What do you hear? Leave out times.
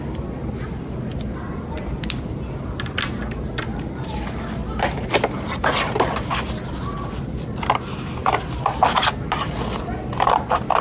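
Paper being handled and cut with scissors: irregular sharp snips and crinkling of a stiff painted sheet over a steady low hum.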